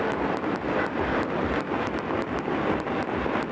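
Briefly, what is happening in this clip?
Fireworks display in a dense, unbroken barrage: aerial shells bursting in quick succession, many rapid bangs and pops overlapping at a steady high level.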